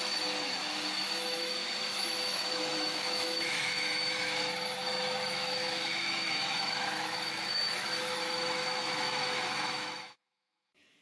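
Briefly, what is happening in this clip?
Vacuum cleaner running steadily with a high whine over its motor noise.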